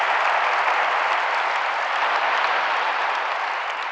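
Audience applauding: a steady, even patter of many hands clapping that eases a little near the end.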